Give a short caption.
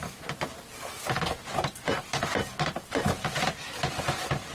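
Hands mixing and kneading wet bread dough in a clear plastic tub, with irregular knocks and clacks of the tub and many small sharp clicks as the dough is worked.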